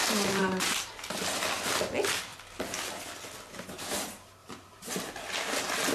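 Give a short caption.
Packaging rustling and crinkling in uneven bursts as a parcel is unpacked by hand.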